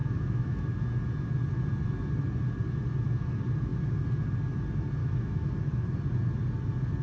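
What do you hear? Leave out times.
Steady cabin drone of a Boeing 757-200 in flight: a loud, even rumble of engine and airflow noise with a faint steady whine from the engines.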